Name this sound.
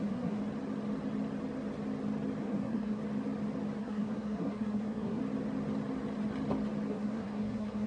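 dog digging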